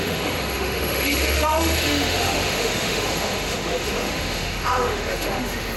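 Street traffic: a steady low engine rumble that swells for a moment about one and a half seconds in, with bystanders' voices in the background.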